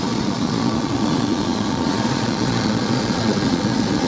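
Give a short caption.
Helicopter engine and rotor running steadily, heard from inside the cabin: a steady whine over dense, even noise.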